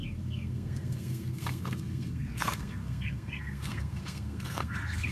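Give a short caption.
Birds calling now and then in short chirps over a steady low hum, with a few sharp crackles.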